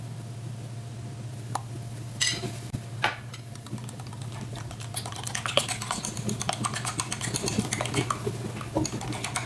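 Beaten eggs whisked briskly in a ceramic bowl with a small spiral whisk, a rapid run of light clicks and scrapes of wire on the bowl starting about halfway through. Before that, cornstarch water is poured into the eggs with a brief splash. A low steady hum runs underneath.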